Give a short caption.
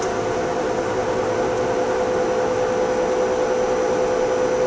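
1989 YCM Supermax TC-2 CNC lathe running an automatic cycle: its spindle and drive give a steady whine of several tones over a mechanical hum, the tones drifting slightly in pitch as the spindle speed changes.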